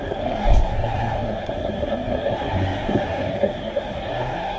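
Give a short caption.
Underwater sound in a diving pool: a steady wavering hum over a bubbling rumble.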